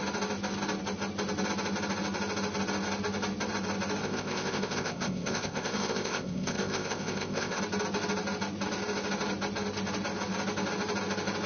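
Electric dough-kneading machine running steadily, its motor giving a constant low hum as the hook turns through flour and water in the steel bowl.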